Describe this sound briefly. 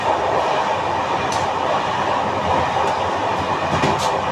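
Passenger train coach running along the track: a steady rolling rumble and rattle of wheels on rails.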